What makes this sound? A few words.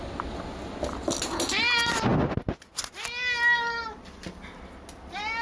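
cat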